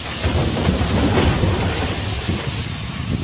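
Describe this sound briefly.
Rockslide: boulders and rubble tumbling and crashing down a mountainside, a heavy rumble with crackling debris under a steady hiss.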